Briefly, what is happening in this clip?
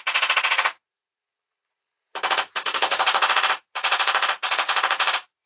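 A mallet rapidly tapping wooden butterfly keys down into their mortises in a hardwood slab, in quick runs of strikes that come in about seven bursts with short silent gaps between them.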